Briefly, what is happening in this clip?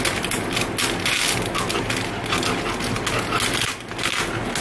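Scissors cutting a sheet of clear plastic wrapping film, in irregular snips with a few louder ones, the film rustling between them.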